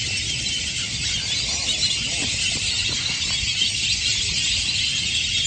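A large flock of black-bellied whistling ducks calling together: a continuous, dense chorus of high squealing whistles.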